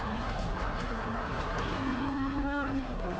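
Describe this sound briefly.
Honda Civic Type-R rally car's four-cylinder engine, heard from inside the cabin, revving hard and climbing in pitch through each gear. The pitch drops sharply at each upshift, several times over, over a steady hiss of road noise from the gravel under the car.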